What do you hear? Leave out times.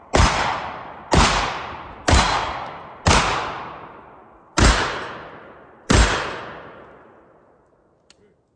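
AR-style semi-automatic rifle fired at steel targets.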